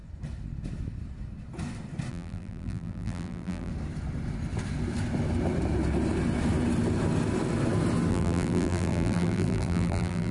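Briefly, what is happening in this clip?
ZSSK class 757 'Okuliarnik' diesel locomotive running on the station tracks.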